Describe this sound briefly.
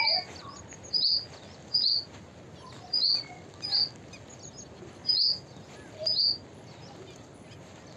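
Purple sunbird calling.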